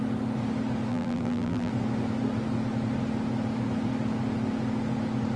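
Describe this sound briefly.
Box fan running: a steady motor hum over an even hiss of moving air, unchanging throughout.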